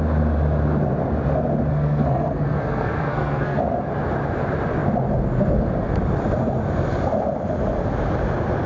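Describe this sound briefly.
Steady engine noise with a rushing hiss, running evenly without rising or falling.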